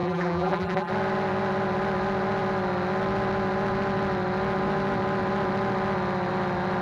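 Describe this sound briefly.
Multirotor drone's electric motors and propellers whining steadily, loud on the onboard action camera's microphone.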